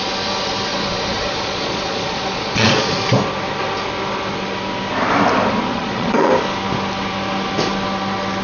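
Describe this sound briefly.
OCA vacuum laminator running with a steady hum.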